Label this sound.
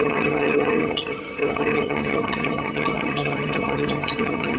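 milling machine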